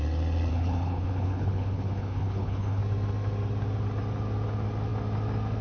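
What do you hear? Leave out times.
Diesel engine of a Caterpillar D6R crawler bulldozer running steadily while it works.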